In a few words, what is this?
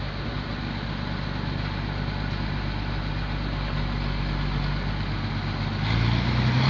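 tractor engine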